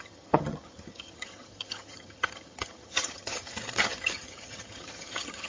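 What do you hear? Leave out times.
An axe chopping firewood on a block: a dozen or so sharp, unevenly spaced chops.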